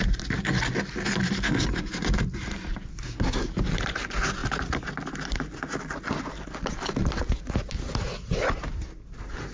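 Irregular clicks, taps and scraping as a dashcam power cable is pushed and worked in behind a car's plastic windscreen-pillar trim and headliner by hand.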